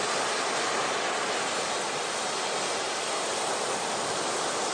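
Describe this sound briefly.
Ocean surf: waves breaking and washing up a beach.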